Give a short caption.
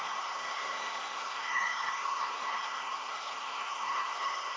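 Steady whirring of model train motors and wheels running on a layout's track, with a constant high whine.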